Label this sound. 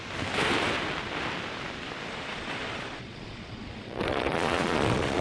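wind noise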